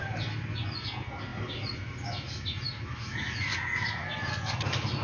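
Corded electric hair clippers buzzing steadily while cutting hair, with birds chirping in short high calls about twice a second.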